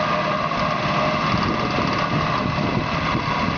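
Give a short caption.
Electric drill driving a winch-type lift, running at a steady pitch under load as it hoists a heavy boxed air-conditioning unit.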